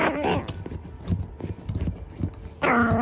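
French bulldog puppy barking and whining in its sleep, as if dreaming: two short muffled barks at the start, then a longer drawn-out call near the end.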